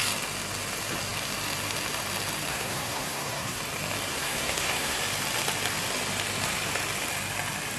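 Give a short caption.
Marinated chicken and vegetable skewers sizzling on a hot ridged grill pan.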